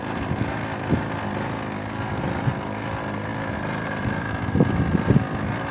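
An engine on the wooden fishing boat runs steadily, with a few soft knocks on the deck.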